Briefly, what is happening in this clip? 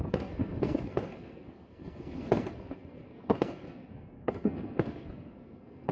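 Fireworks bursting overhead: an irregular run of bangs and crackles, several close together.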